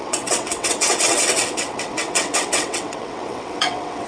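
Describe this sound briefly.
Laguna wood lathe running steadily.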